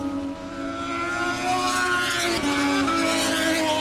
moto two free practice three ... copse corner ... dpa 4060s to MixPre3 ...
28 August 2021, 10:55